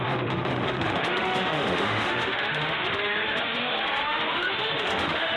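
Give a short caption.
Mazda 3 with a 20B three-rotor rotary engine accelerating hard, its pitch climbing in repeated sweeps and dropping at each gear change. It is loud throughout.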